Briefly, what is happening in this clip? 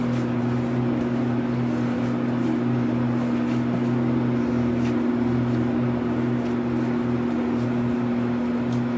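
A steady, even machine hum with a low drone. Beneath it, faint soft taps and pats of hands kneading bread dough on a stone countertop.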